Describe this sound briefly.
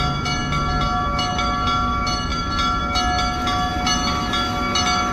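Two church bells, cast by G. B. De Poli of Udine, swung by hand in the Friulian 'a slancio' style and ringing continuously. Their strikes overlap into a steady, many-toned ring.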